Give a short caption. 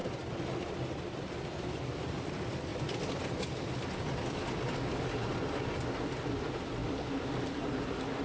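Ryko SoftGloss XS in-bay car wash working over the car, heard from inside the cabin: water spraying on the glass and cloth brushes slapping and rubbing along the body, over a steady machine hum.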